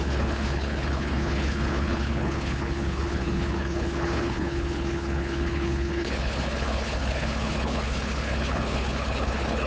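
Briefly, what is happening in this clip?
Fire appliance engines and pumps running steadily, a constant hum with a few held tones over a low rumble.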